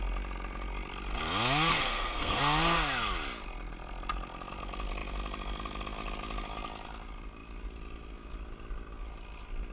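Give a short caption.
Top-handle chainsaw cutting off spruce branches, revved up and let back down in about eleven short bursts, some held at full speed through a cut.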